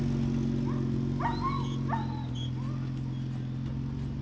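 A German Shepherd gives a few short, high yelps that bend in pitch, the two loudest about a second and a half and two seconds in, over the steady low running of a Jeep Wrangler's engine as it creeps along a dirt track.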